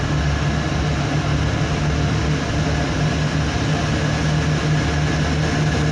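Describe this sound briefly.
Grand Central Class 180 diesel multiple unit running alongside the platform. A steady low drone from its underfloor diesel engines grows louder as it nears. As the coaches go by.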